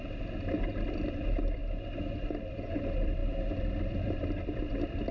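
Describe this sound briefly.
ATV engine running steadily as the quad rides a bumpy dirt trail, a muffled rumble that eases off briefly a couple of times.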